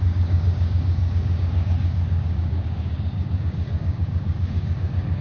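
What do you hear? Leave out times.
Norfolk Southern diesel locomotives passing close by with a deep, pulsing engine rumble.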